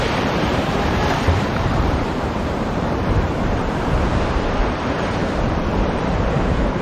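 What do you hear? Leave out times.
Ocean surf breaking and washing in a continuous rush, with wind rumbling on the microphone.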